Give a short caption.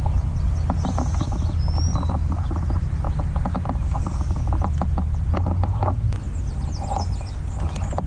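A steady low rumble, with light clicks and rustles of hands twisting electrical wires together in a wire connector, and a few faint bird chirps now and then.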